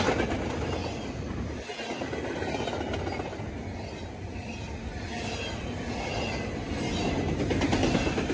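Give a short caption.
Double-stack intermodal freight train passing close by at speed: a steady rumble of steel wheels on the rails.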